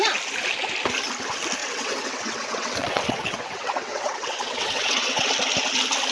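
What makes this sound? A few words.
stream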